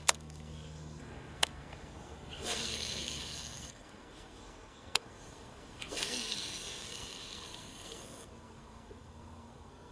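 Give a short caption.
A boat's motor humming steadily at a low pitch.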